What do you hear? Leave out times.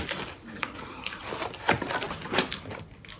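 Eating a cream roll, with soft crunching and mouth sounds, while a clear plastic clamshell box crinkles and clicks as it is handled. The noises are quiet and irregular.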